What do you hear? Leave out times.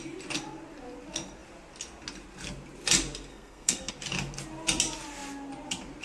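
Metal clicks and knocks of a pipe wrench being set and worked on a bib tap's brass head.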